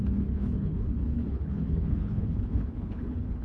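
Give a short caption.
A steady low rumble with a faint hum, and a few faint clicks.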